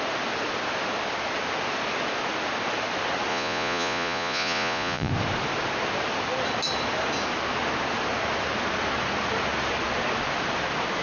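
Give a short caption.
Steady outdoor background noise, an even hiss, with a few faint knocks and short clicks scattered through it.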